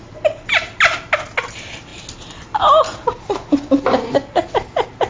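Havanese dogs giving short, high-pitched calls: a few scattered ones at first, then a quick run of about four or five a second near the end.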